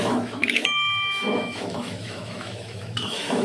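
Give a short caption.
Metal spatula scraping and knocking against a wok as fried rice is stir-fried, in irregular strokes throughout, over a steady low hum.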